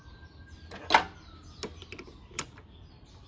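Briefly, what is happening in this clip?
Metal hand tools clinking against a scooter's magneto flywheel as it is held with a flywheel holder and its nut is worked with a 17 mm socket and ratchet.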